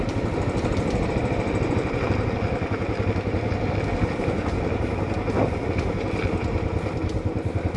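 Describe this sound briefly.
Royal Enfield Classic 500's single-cylinder engine running steadily at low revs, held in first gear on a steep dirt descent.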